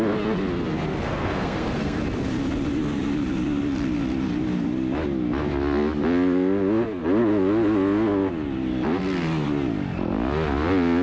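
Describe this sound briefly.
Yamaha YZ250F four-stroke single-cylinder motocross engine, heard from onboard, revving hard at racing pace. The pitch climbs and drops again and again as the rider accelerates, shifts and backs off for corners.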